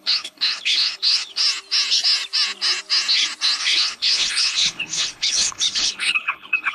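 Common snipe calling over and over, harsh rasping calls about three a second. Near the end the calls change to short, clipped notes.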